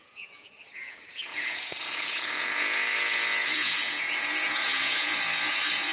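A power tool running with a steady high whine, building up about a second in and dying away near the end.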